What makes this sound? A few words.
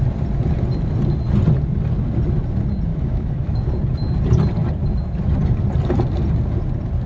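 vehicle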